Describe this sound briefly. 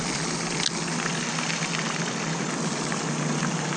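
Baitcasting reel being cranked to retrieve a lure, a soft steady whir.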